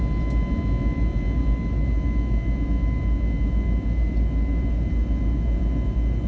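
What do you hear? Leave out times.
Cabin noise of an Airbus A321neo climbing after takeoff, heard from a window seat by the wing: its CFM LEAP-1A turbofans running at climb power as a steady low rumble, with a steady high whine over it.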